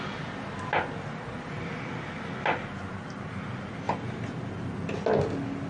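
Knife slicing through a log of chocolate-and-vanilla biscuit dough, the blade knocking sharply on the work surface at the end of each cut: four knocks about one and a half seconds apart, the third fainter.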